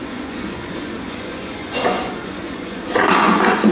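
Small stainless-steel toy pots and utensils of a play kitchen clinking against each other: a single clink about two seconds in, then a louder rattling clatter of metal for most of the last second.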